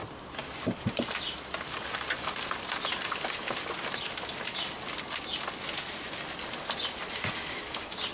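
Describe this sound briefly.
Compost being sifted through a plastic mesh crate used as a sieve: a faint steady rustle and patter of soil falling through.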